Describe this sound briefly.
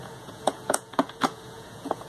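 Plastic clicking of a Wii guitar game controller's buttons and strum bar: scattered sharp clicks.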